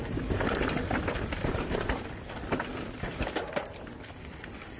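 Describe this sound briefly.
Mountain bike descending a rocky trail on tyres with inner tubes: the tyres roll over stones and the bike rattles and knocks in quick, uneven clicks.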